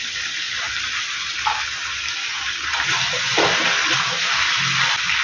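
Mixed vegetables frying in hot oil in a steel kadhai, a steady sizzle, as handfuls of pui saag (Malabar spinach) leaves and stems are dropped in.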